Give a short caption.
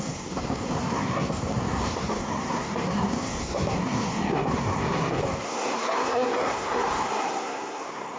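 TGV high-speed train passing close by at speed.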